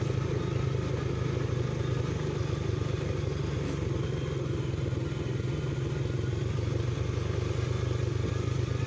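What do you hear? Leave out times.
Motorcycle engine running steadily while riding at an even pace.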